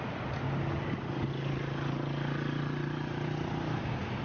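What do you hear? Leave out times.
Road traffic on a busy city street: cars and motorcycles passing.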